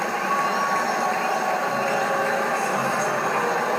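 Steady arena crowd noise from a hockey broadcast, heard through a television's speaker.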